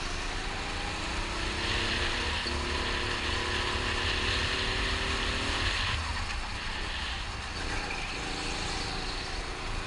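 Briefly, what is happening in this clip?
Go-kart engine heard from on board, its pitch rising and falling again and again as the kart speeds up along the straights and slows for corners, over heavy wind rumble on the microphone.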